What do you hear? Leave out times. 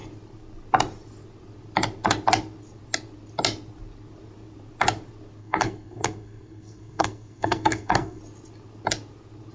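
Keys of a TI-84 Plus Silver Edition graphing calculator being pressed as a calculation is entered: about twenty short, sharp clicks at an uneven pace, some single and some in quick pairs or threes.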